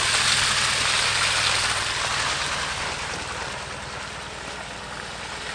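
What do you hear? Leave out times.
Thick septic sludge gushing and splattering out of a discharge hose into a soil furrow, with an engine running steadily underneath.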